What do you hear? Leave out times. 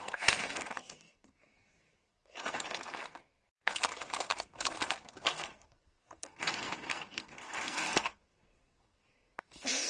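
Irregular bursts of rustling and clattering handling noise with a few sharp clicks, broken by short near-silent gaps.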